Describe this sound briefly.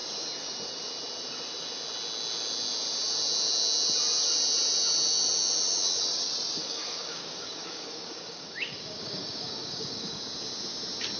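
Swamp insect chorus.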